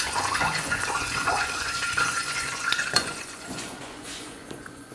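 Hot oil sizzling faintly in a small stainless pan after frying capers, with a few light clinks of a metal spoon. Near the end, one sharp metallic clink with a short ring, as the lid of a stainless stock pot is lifted.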